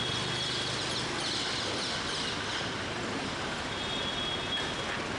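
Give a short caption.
Street traffic: a steady hum of car engines and tyres.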